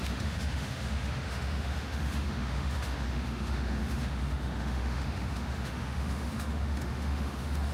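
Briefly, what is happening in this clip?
Steady outdoor rumble: a constant low motor-like hum under a wash of wind and street noise.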